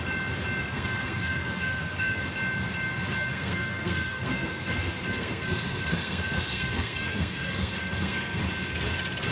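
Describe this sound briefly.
BNSF freight train's cars rolling steadily past at a grade crossing, a continuous rumble with wheels clattering over the rails. A steady high ringing tone sounds above it throughout.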